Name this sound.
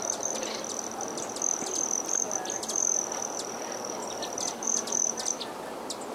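insect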